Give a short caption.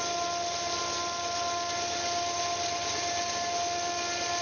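CSX diesel freight locomotive accelerating, heard from alongside.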